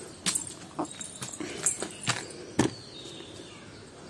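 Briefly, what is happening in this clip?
Stiff stick broom sweeping dry leaves and grit across concrete, in irregular bursts of short scratchy strokes.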